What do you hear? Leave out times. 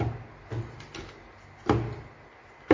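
Light knocks and clicks of a circuit board being handled and set against a bread maker's plastic housing, about six of them.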